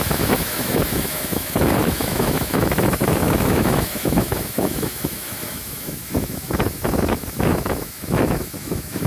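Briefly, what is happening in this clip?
Grain pouring from an overhead loading spout into a rail hopper wagon: a continuous rushing hiss, with gusts of wind on the microphone.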